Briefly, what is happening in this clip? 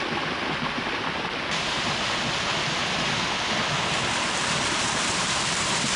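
Running water, a steady rush like a stream or water pouring.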